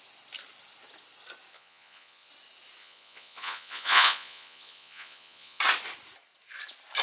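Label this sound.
scraping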